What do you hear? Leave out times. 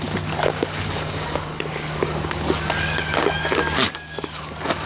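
Goats jostling on a wooden shelter and straw, with many scattered knocks and clicks of hooves and bodies on wood.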